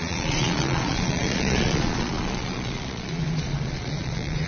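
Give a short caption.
Street traffic: motor vehicles passing close by.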